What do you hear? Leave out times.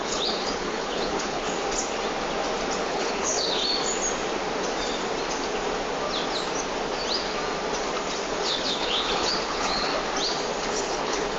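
Birds chirping in short, scattered calls, several at a time now and then, over steady background noise.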